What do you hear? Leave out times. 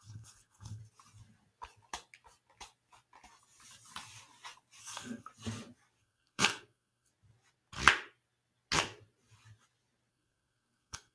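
Plastic gaming headset handled with cotton-gloved hands: a series of sharp plastic clicks, several of them loud, as the headband and ear cups are worked.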